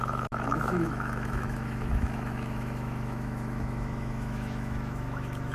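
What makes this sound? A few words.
hum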